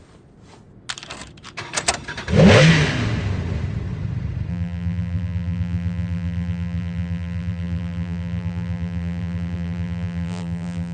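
A few light clicks, then the Nissan S30 Fairlady Z's engine starts about two and a half seconds in with a quick rev and settles into a steady idle.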